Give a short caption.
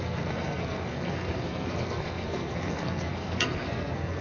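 Water simmering and hissing in a frying pan as instant yakisoba noodles cook in it and are stirred with wooden chopsticks, with a steady low hum underneath.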